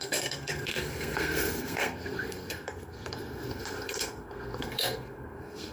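Scattered sharp clicks and light metallic knocks as a bicycle tire is worked off its rim by hand, with a small metal tool tapping the rim and spokes. The loudest click comes about one and a half seconds in, another about four and a half seconds in.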